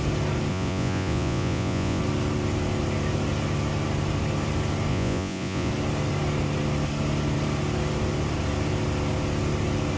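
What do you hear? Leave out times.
Boat engine running steadily at cruising speed, heard on board: an even, unchanging hum with a hiss of wind and water over it.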